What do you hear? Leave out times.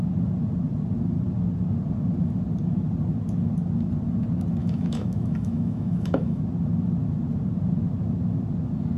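Steady low background hum.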